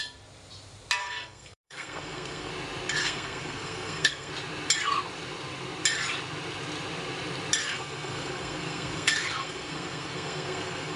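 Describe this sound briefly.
A metal spatula stirs and scrapes gemat (luqaimat) dough balls around a wok of hot oil, over the steady sizzle of deep-frying.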